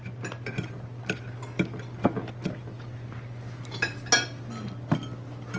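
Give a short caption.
Cutlery clinking and scraping on plates, with irregular small knocks of dishes and a cup being handled, over a steady low hum.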